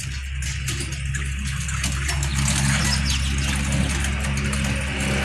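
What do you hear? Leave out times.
A motor vehicle's engine runs steadily as a low hum, with irregular clicks and rattles from a hand trolley loaded with boards being pushed over rough asphalt.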